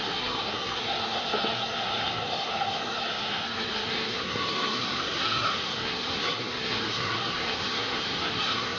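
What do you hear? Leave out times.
Large sawmill band saw running and ripping hardwood timber into planks: a steady, loud hum of blade and motor through the cut, with a few short knocks as the wood is pushed along the table.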